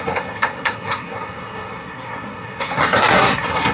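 Lincoln lowrider's hydraulic pump running as a switch lifts the front of the car, with a few clicks in the first second and a louder stretch near the end.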